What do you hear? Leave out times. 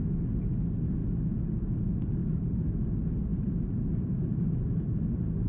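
Steady low rumble of engine and airflow noise inside the cabin of an Airbus A330-300 climbing out after takeoff.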